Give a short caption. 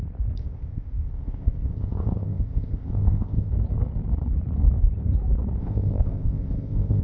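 Wind buffeting the microphone.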